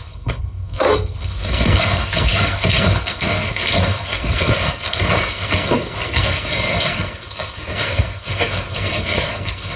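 A gloved hand kneads a sticky mix of ground peanuts and condensed milk in a plastic mixing bowl: continuous irregular squishing, with the plastic glove rustling. A single sharp knock comes about a second in.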